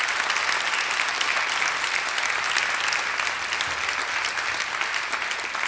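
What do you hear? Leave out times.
Audience applauding steadily in a large auditorium.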